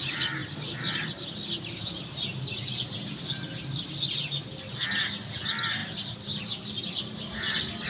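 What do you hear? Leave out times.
A chorus of many small birds chirping continuously.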